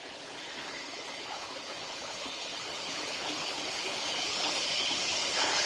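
A wok of wild quail and forest-fruit stew simmering over a wood fire: a steady watery hiss that grows gradually louder, swelling near the end.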